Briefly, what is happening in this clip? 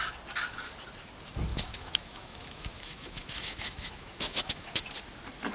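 Small terriers moving about on concrete and straw.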